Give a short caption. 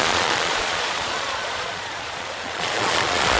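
Sea waves breaking on the shore.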